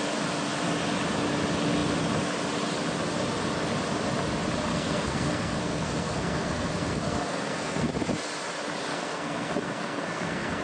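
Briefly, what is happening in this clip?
Steady hiss of water jetting from a water truck's rear spray heads, with the truck's engine and PTO water pump humming underneath.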